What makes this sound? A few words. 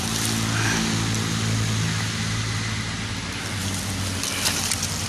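engine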